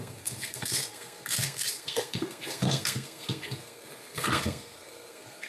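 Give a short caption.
A kitten clawing and batting at a lace curtain and a dangling toy: irregular rustling and claw scrapes with soft paw thumps.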